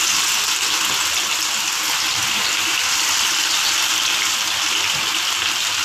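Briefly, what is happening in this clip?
Raw potato fries coated in gram flour sizzling in a frying pan of hot oil.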